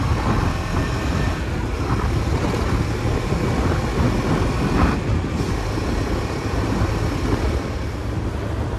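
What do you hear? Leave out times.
KTM 250 Duke's single-cylinder engine running as the motorcycle rides along, heard from the rider's seat under steady wind and road noise. The bike has just been restarted and is running on the last of its fuel.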